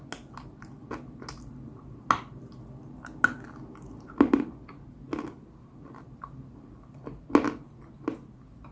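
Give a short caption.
Close-up crunchy biting and chewing of a lump of white chalk. Irregular sharp crunches run over a faint low hum.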